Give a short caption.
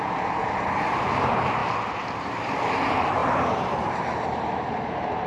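A steady outdoor rushing noise that swells and eases a few times, with no distinct knocks or tones.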